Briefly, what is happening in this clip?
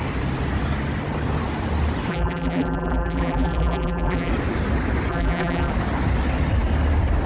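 Street traffic.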